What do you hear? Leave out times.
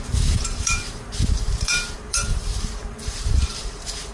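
Spoon stirring a dry mix of crisp fried papadam pieces, leaves, chillies and peanuts in a glass bowl: the mix shifts and rustles.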